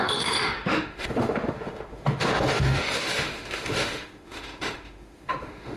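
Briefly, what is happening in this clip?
Cardboard and paper packaging being opened and handled, with irregular rustling and crinkling, box flaps, and scattered clinks and knocks as the parts of a projector ceiling mount are lifted out.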